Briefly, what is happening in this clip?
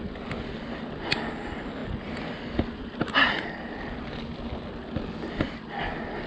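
Bicycle riding up a trail: steady tyre and rolling noise with scattered clicks and knocks from the bike. A few heavy breaths or sniffs come from the rider on the climb.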